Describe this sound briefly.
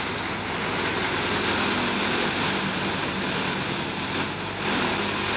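Trakstar 545 tractor's diesel engine running a PTO-driven wood-crusher (sawdust-making machine), a dense steady mechanical din.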